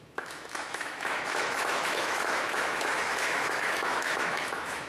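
Audience applauding, starting about half a second in and dying away near the end, with some single claps standing out.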